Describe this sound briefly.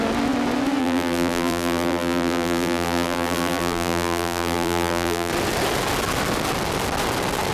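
Kawasaki ZX-10 inline-four race engine heard onboard at speed, with wind rush. The engine note drops in steps as the bike brakes and downshifts into a corner.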